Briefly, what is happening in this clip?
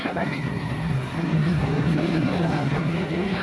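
Boom truck engine running steadily.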